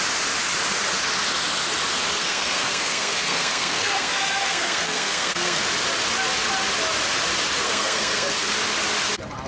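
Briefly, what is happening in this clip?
Water pouring over the rim of the Fontana dell'Amenano's marble basin in a thin sheet and splashing down.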